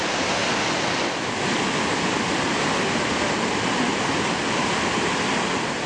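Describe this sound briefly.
A flooded creek, swollen far above its normal level, rushing in whitewater and pouring over a low weir. It makes a loud, steady roar of water, and its tone changes abruptly a few times.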